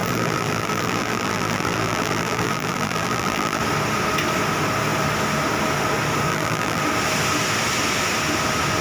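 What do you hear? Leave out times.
Steady, loud machinery din of a steelworks continuous casting machine.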